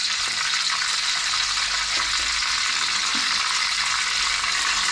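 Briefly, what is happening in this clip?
Raw mutton chops sizzling as they fry in hot oil in a karahi, being turned with a wooden spatula.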